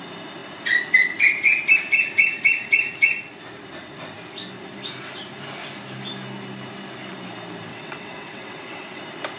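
A bird calls a quick run of about ten loud, even chirps, about four a second, for two and a half seconds, with a few fainter chirps after. Under it is a steady hiss from a pan of soup stock boiling hard on the burner.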